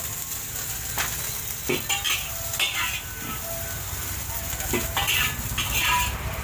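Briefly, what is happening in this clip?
Metal spatula scraping and clinking against a stainless steel wok while fried rice sizzles in it, with repeated sharp metal strikes over a steady sizzle and a low steady hum underneath.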